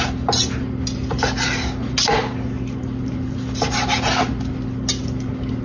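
Chef's knife slicing through tender roasted chuck roast on a wooden cutting board: short scraping strokes and knocks of the blade and fork against the board, with one sharper knock about two seconds in. A steady low hum runs underneath.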